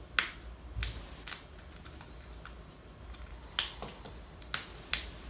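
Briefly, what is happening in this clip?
Small laser-cut plywood puzzle parts handled and pressed together by hand, giving scattered sharp wooden clicks and snaps.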